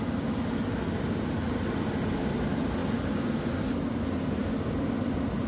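Water well drilling rig running steadily under load while drilling with a down-the-hole air hammer, a continuous deep mechanical din. A little after three and a half seconds in, a gush of water and cuttings blown up from the hole spills out of the discharge pipe.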